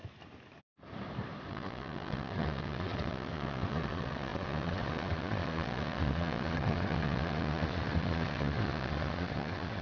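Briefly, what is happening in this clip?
Landslide of stones and debris pouring down a steep mountainside: a steady rushing noise with no tones.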